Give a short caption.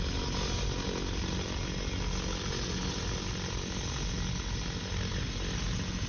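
Radio-controlled model helicopter flying aerobatic practice manoeuvres: the steady whine of its motor and spinning rotor blades, shifting in pitch as it moves about the sky.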